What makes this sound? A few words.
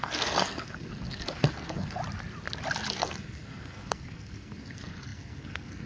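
water splashing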